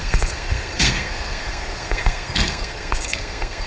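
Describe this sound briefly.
A handful of sharp clicks and knocks from a pickup's canopy rear hatch being shut and locked with a key.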